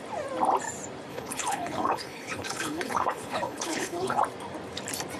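Water splashing and dripping in a plastic bucket as water is poured in from a plastic bowl and a hand moves through it. Irregular splashes and plinks come about one or two a second.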